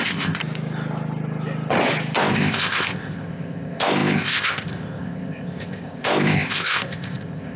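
Ruger American Ranch bolt-action rifle in .223 fired from prone: a string of about six loud shots, most about two seconds apart, each with a short ringing tail.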